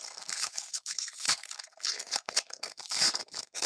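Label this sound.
card pack wrapper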